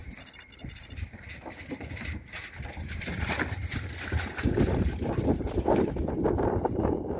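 Hand trolley's wheels rolling and clattering over the plank decking of a wooden pontoon, with a continuous low rumble under many small knocks, loudest in the second half.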